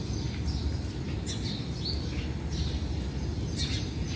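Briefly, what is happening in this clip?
Birds chirping in short, scattered calls over a steady low background rumble.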